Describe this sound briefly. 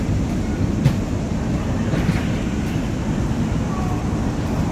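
Steady low outdoor background rumble.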